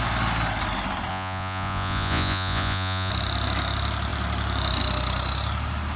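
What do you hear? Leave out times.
Ford 4610's three-cylinder diesel engine running under heavy load, pulling a trolley loaded with potatoes.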